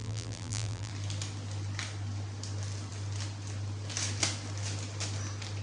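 Steady low hum with scattered light clicks and taps, the sharpest a little under four and a half seconds in.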